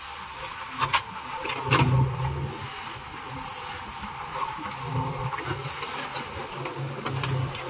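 JCB 3DX backhoe loader's diesel engine running, swelling under load as the backhoe arm lifts, swings and digs, with a few sharp knocks.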